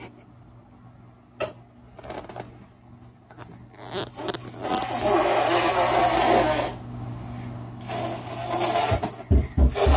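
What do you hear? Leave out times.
A toddler making mouth noises, long breathy blowing sounds into her hands cupped over her mouth.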